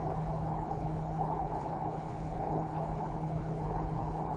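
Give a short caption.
An MRT metro train running steadily along an elevated track, heard from inside the carriage: an even running rumble with one constant low hum.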